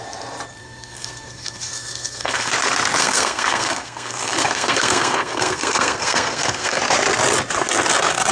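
Masking paper and tape being pulled off a car's painted trunk area and crumpled: an irregular crinkling, crackling rustle that starts about two and a half seconds in.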